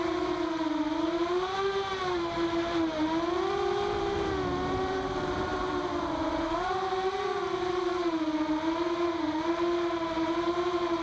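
Walkera F210 racing quadcopter's brushless motors and propellers whining in flight, heard up close from the aircraft itself; the pitch rises and falls with the throttle and briefly splits into two close tones near the middle as the motors run at different speeds.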